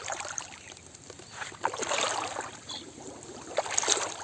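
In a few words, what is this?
water splashing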